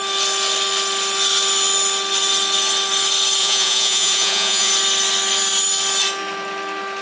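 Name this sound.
table saw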